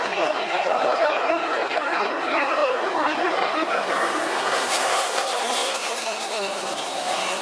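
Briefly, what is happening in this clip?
A pack of late model stock car V8 engines running at race speed, the pitch rising and falling as car after car passes close by.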